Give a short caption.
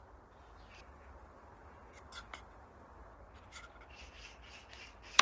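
Turned wooden plates handled and knocked together, with faint rubbing and small clicks.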